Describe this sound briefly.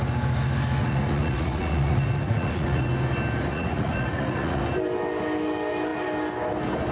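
Amtrak Cascades F59PHI diesel locomotive passing close by with a Sounder commuter train, blowing its horn in a series of long blasts, a pause.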